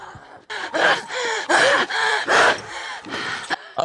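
A woman's strained gasps and grunts, about four loud, heaving breaths in quick succession, from a film's soundtrack.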